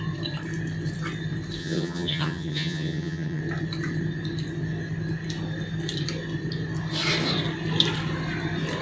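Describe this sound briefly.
Eating by hand: fingers mixing rice and rendang curry on a metal plate, with small clicks and chewing and mouth sounds, over a steady low background hum.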